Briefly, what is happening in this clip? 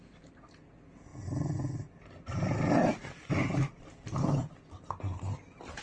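Beagle growling in repeated short bursts while it tugs on a rubber toy.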